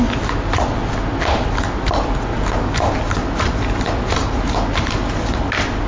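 A tarot deck being shuffled by hand: faint, irregular clicks and slaps of cards, a few a second.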